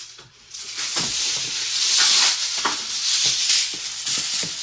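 Aluminium foil crinkling and rustling as it is handled, starting about a second in and loudest a little past the middle.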